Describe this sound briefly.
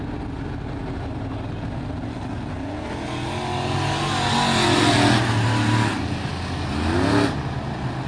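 A pack of crate-engine dirt-track race cars running around the oval.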